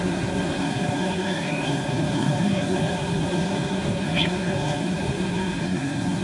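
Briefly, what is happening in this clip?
Steady electrical hum of a small egg incubator's fan and heater.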